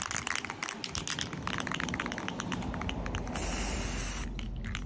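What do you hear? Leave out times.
Aerosol can of Rust-Oleum automotive primer being shaken, its mixing ball rattling in quick clicks.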